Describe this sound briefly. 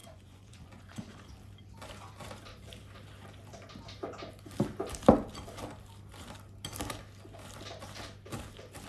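Kitchen utensils and dishes clinking and knocking irregularly, with stretches of scraping between.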